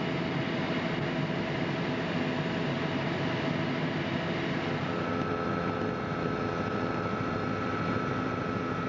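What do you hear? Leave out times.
Steady helicopter cabin noise: engine and rotor drone with a mix of steady tones under a rushing hiss.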